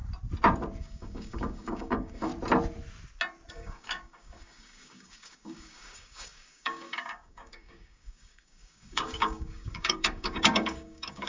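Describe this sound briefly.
Ratchet wrench tightening the nuts on new plowshare bolts. It clicks rapidly in several spells, with quieter pauses between them.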